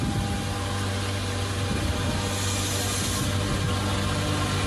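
Holztek D2400-CNC lock and hinge boring machine running as it works the edge of a door panel: a steady motor hum, with a short hiss about halfway through and a couple of sharp knocks near the end.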